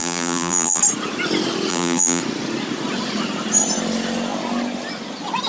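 A few light metallic clicks from small bicycle brake parts being handled and fitted: two close together about a second in, one at about two seconds and a couple near four seconds. Underneath is a steady background of street traffic and faint distant voices.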